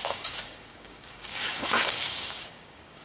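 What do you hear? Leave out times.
Pages of a thick handmade junk journal of vintage paper and fabric being turned and handled by hand: irregular paper rustles and swishes, with sharp clicks here and there.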